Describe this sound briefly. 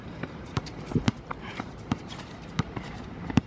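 Basketball being dribbled on a hard outdoor court.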